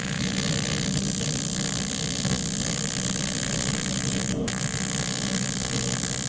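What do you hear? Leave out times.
AC TIG welding arc from an Aurora PRO INTER TIG 200 AC/DC PULSE at its minimum 15 A, fusing 0.2 mm aluminium drink-can wall.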